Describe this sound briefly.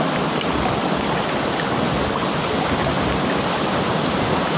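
Steady rush of a waterfall pouring down a cliff into the sea, growing gradually louder as the kayak draws nearer, with a few faint clicks.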